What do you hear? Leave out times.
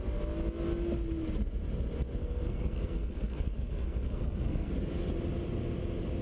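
BMW 135i's turbocharged 3.0-litre straight-six, heard from inside the cabin, pulling hard up through the gears.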